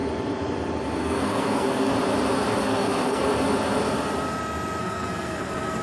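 Steady rush and whine of the C-17 Globemaster III cargo jet running on the ground. A thin high whine tone comes in about four seconds in.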